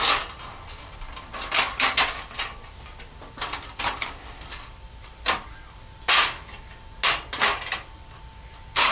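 Thin metal head gasket being worked down over the engine's head studs: irregular scrapes, rattles and light clicks of sheet metal against steel, with two sharper clicks about six and seven seconds in.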